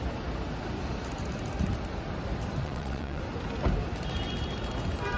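Steady traffic rumble from vehicles at a kerbside pick-up lane. There is a single thump about three and a half seconds in, and a short, steady, high pitched tone near the end.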